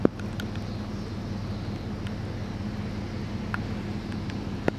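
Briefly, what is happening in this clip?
Steady low hum of an idling vehicle engine under a haze of wind noise, with a few sharp clicks.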